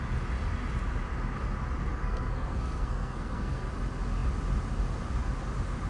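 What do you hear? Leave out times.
A car driving along a paved road: a steady rumble of engine and tyre noise.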